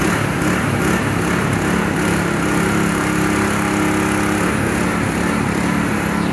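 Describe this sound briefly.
Engine running steadily with an even hum.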